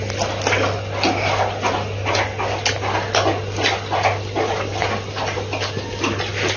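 A person chewing a mouthful of shawarma, with irregular wet mouth clicks and lip smacks, over a low steady hum.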